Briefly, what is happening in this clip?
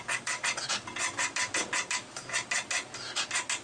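Hand-abrading a mahogany knife handle in a vise.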